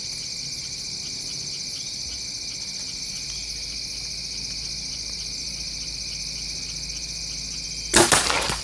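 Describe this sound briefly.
A bow shot at a deer.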